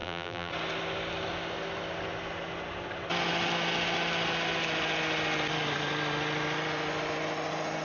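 Steady whine of an RC snowblower's brushed electric motor (a Traxxas 21T) spinning the auger and impeller, mixed with the TRX6 6x6 truck's drivetrain. The whine gets suddenly louder about three seconds in, when the blower is cutting into a snowbank. Its pitch sags slightly near the end.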